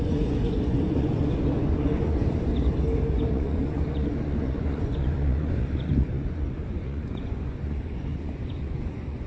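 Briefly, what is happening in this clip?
Outdoor street ambience: road traffic passing.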